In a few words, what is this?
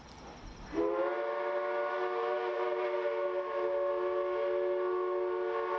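steam whistle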